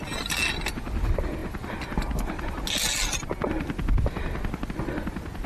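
A climber's movement on a via ferrata: hissy scrapes of gear and boots on rock and the iron ladder, one about a second long at the start and a shorter one about two and a half seconds in, with light knocks and a low rumble on the microphone.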